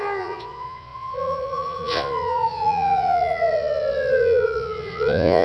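A small dog howling in long drawn-out tones: one note is held steady while another slides slowly downward over a few seconds. Near the end there is a brief swoop, then steady tones again.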